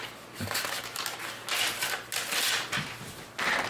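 A sheet of lined paper being handled, rustling and crinkling in short irregular bursts, the loudest near the end.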